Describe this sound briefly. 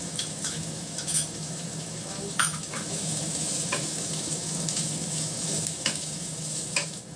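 Freshly added chopped onions sizzling in hot oil in a non-stick pan while being stirred with a wooden spatula, with scattered clicks and scrapes from the utensil against the pan.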